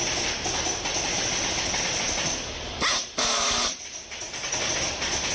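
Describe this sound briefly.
Air-powered handheld screwdriver running as it drives screws into a sofa's metal connector bracket.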